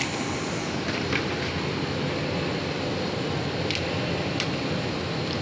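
Steady background hiss with a few short, sharp clicks as a PVC socket coupling is worked onto a PVC conduit pipe.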